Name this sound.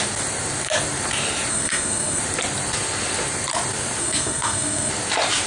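splash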